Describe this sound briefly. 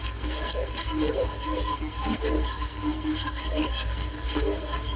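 A small red metal fan running, very faint.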